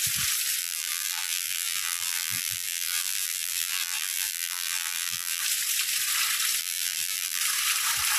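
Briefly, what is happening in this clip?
Heavy rain falling on grass and tree leaves: a steady, even hiss.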